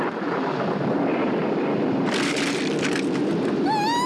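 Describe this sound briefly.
Thunderstorm.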